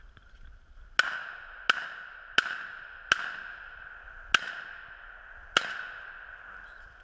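Shotgun fired six times in quick succession, starting about a second in, with half a second to a second and a quarter between shots. Each shot is sharp and leaves a short echo trailing off.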